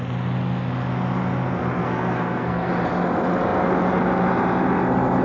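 Outboard motor of a flats boat running at planing speed across the water, with a steady engine tone that grows gradually louder as the boat approaches.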